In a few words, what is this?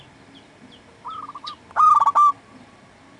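zebra dove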